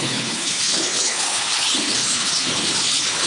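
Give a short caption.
A pack of small electric radio-controlled race cars running round a track, their motors whining and rising and falling in pitch as they accelerate and brake, several overlapping at once.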